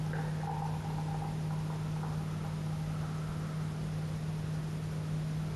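Russian Imperial Stout poured from a glass bottle into a stemmed glass: a faint, quiet pour under a steady low hum.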